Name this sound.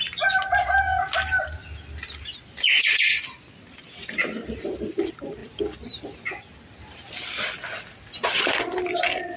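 rooster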